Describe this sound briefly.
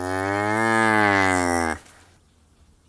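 Cattle mooing.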